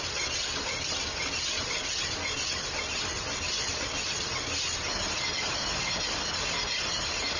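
Master Kuo G-5 fish knife being sharpened on a Naniwa 1000-grit Goken Pro whetstone: the blade scrapes back and forth across the stone in even strokes, about two a second.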